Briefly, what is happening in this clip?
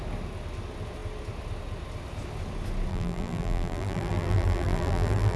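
V8 diesel engine of an Isuzu Cubic KC-LV280N city bus running, heard from on board.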